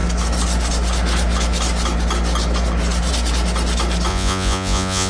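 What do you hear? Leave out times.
Abrasive held by hand against a wooden pen blank spinning on a lathe: a continuous rasping hiss that swells and eases as the hand moves, over the steady low hum of the lathe.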